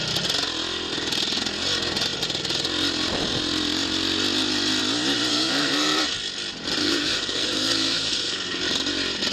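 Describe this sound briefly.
Vintage motocross bike's engine heard from a camera on the bike, revving up and falling back again and again as the rider accelerates and shuts off around the track. It drops away briefly several times, and a steady loud hiss runs under it.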